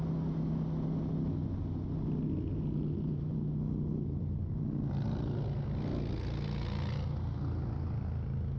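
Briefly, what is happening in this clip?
Motorcycle engine running at a steady cruising speed with wind noise.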